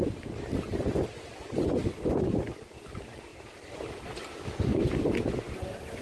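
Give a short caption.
Wind buffeting a phone's microphone in irregular low gusts, about four of them, over a steady outdoor hiss.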